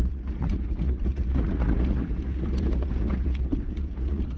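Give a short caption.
Wind buffeting the microphone of a camera on a moving mountain bike, a steady low rumble, with frequent small knocks and rattles from the bike rolling over the trail.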